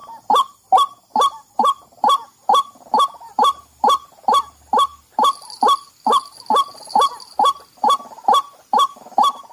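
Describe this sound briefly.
White-breasted waterhens calling.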